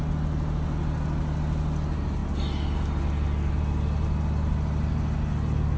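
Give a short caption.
Caterpillar C15 ACERT diesel in a Peterbilt 379 running steadily, heard from inside the cab as a loud, even low drone.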